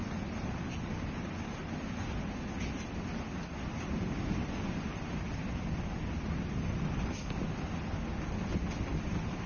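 Heavy downpour of rain: a steady, even hiss with scattered sharp drop taps.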